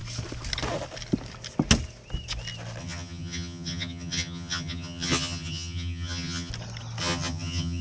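Knocks and thumps on a bass boat's deck while a striped bass is landed, the loudest about one and a half seconds in and again past the middle, over a steady low hum and short repeated high chirps.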